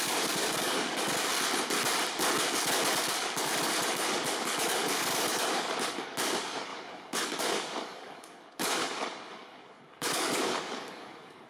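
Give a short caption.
A firework compound of eight Weco Beastmaster batteries and twenty Lesli Gold fired together.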